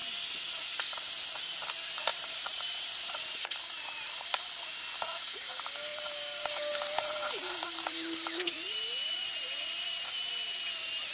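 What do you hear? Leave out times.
Electric drill spinning a wire brush against a rusty, painted vise body, scrubbing off rust and old paint: a steady high-pitched whine with a few brief breaks.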